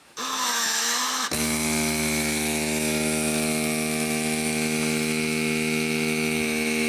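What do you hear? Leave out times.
Plastic bags crinkling and clicking as they are handled.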